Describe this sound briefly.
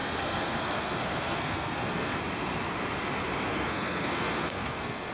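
The Credit River in flood after torrential rain, rushing and churning over a weir and falls with a steady, loud roar of water.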